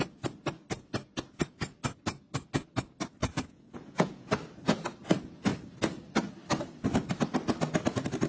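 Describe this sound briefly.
A fast run of sharp knocks.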